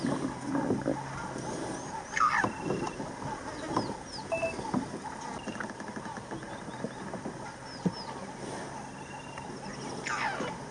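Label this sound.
nature ambience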